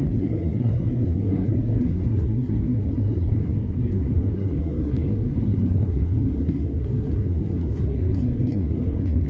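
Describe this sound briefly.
Jet airliner taking off, heard from inside the cabin: a loud, steady rumble from the engines at takeoff power as the plane speeds down the runway, with a faint steady whine above it.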